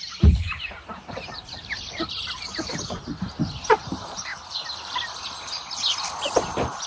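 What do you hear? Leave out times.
Small birds chirping and twittering in the background, crossed by scattered footsteps and knocks on dry straw mulch and a wooden coop door.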